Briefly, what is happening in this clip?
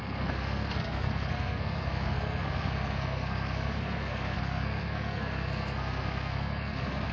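The four-cylinder turbo diesel engine of a 2007 Terex 760B backhoe runs steadily at idle.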